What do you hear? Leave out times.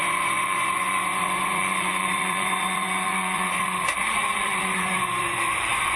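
Porsche race car engine heard from inside the cockpit, running at high, steady revs.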